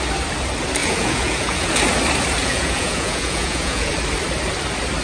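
Fountain jets of a pool water-play structure spraying and splashing steadily into the water, a constant rushing hiss, with two brief sharper sounds about a second and a half and two seconds in.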